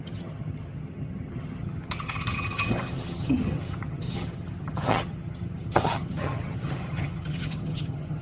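Bench scraper knocking and scraping on a wooden board while scone dough is worked, a string of short clicks and scrapes starting about one and a half seconds in, over a steady low hum.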